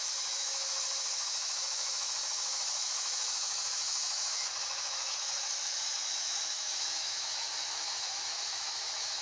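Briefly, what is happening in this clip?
Sawmill band saw cutting lengthwise through a large log, a steady, loud, high-pitched hiss of the blade in the wood over the hum of the machine.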